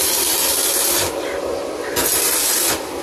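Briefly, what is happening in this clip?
Stick (arc) welder laying a run of short tack welds on steel auger flighting.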